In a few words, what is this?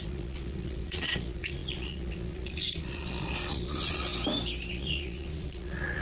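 screwdriver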